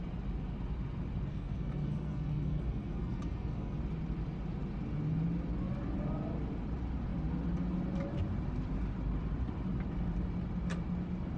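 A car's engine and road noise heard from inside the cabin, a steady low rumble, with a couple of faint clicks near the end.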